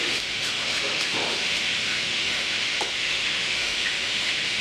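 Steady sizzling hiss of food frying on a hot kitchen stove, with a faint tap about three seconds in.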